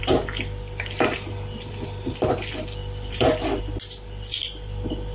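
Two forks shredding canned stewed pork in a bowl: soft wet squishing, with a short stroke of fork against meat and bowl about once a second.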